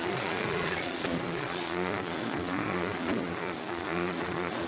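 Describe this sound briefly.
SN95 Ford Mustang doing a burnout: the engine revs hard, its pitch rising and falling over and over as the rear tyres spin and smoke, with tyre noise underneath.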